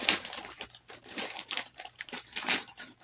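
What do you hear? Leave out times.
Rustling and crinkling of makeup items being rummaged through and handled, a dense run of small irregular clicks and rustles.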